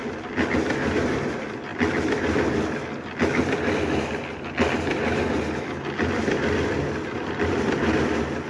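Small portable drum concrete mixer running loudly, its motor and the tumbling load in the drum making a steady churning noise with a regular beat about every second and a half.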